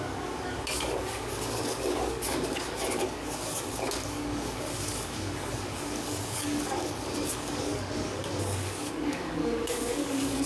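A steel spoon stirring a stainless steel pot of thick, simmering oats, scraping the bottom and clinking against the side, starting about half a second in. It is stirred continuously so the oats don't stick to the bottom.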